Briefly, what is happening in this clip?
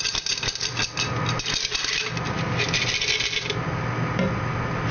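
Broken ceramic CPU pieces clinking and scraping against glassware, with water pouring and splashing as they are handled and rinsed, in several irregular bouts of small clicks.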